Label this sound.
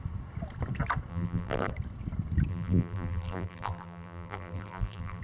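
kayak paddle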